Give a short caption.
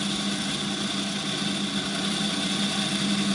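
Gryphon C-40 diamond band saw running with a steady hum as its wet diamond blade cuts through the rocky skeleton of an acan lord coral.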